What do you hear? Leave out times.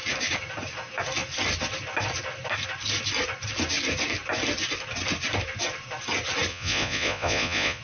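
Pestle grinding shallots, garlic and red chillies into a spice paste in a cobek (Indonesian mortar): a continuous run of irregular scraping and crushing strokes with frequent sharp knocks of pestle on mortar.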